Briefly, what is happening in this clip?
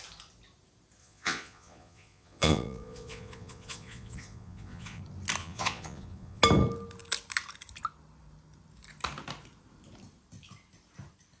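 Kitchen handling sounds around a glass mixing bowl: a series of sharp knocks and clinks as eggs are cracked into it, two of the knocks leaving the glass ringing briefly.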